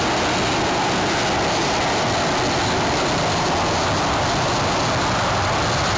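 McDonnell Douglas MD-80-series jetliner on its takeoff roll, its rear-mounted Pratt & Whitney JT8D turbofans at takeoff power giving a very loud, steady roar.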